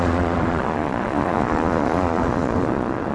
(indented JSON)
{
  "title": "Fullmoon Nachtspaziergang Part IV",
  "date": "2010-10-23 22:26:00",
  "description": "Fullmoon on Istanbul, walking uphill to Şişli passıng the mysterious empty blue skyskrapers, shadowing a bit of silence into the street.",
  "latitude": "41.06",
  "longitude": "28.99",
  "altitude": "80",
  "timezone": "Europe/Istanbul"
}